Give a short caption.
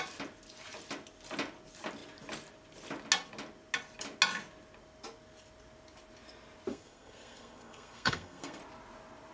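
Sliced pork and green onions stir-fried in a frying pan: wooden chopsticks clack and scrape against the pan in quick, irregular strokes over a sizzle.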